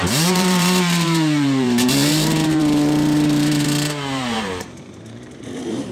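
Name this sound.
dirt bike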